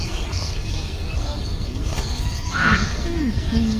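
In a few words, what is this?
birds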